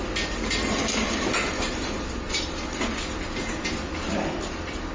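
Irregular metallic knocks and clicks from a car engine being hoisted out of its engine bay, thickest in the first second and a half, over a steady low hum.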